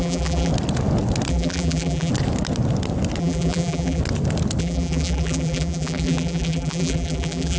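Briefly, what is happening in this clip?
Crackling noise bed of a subliminal track: a steady low rumble under irregular sharp pops and crackles, a few louder than the rest.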